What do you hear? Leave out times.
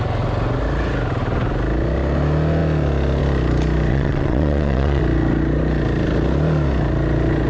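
Off-road motorcycle engine running, its revs rising and falling repeatedly as it is throttled on and off.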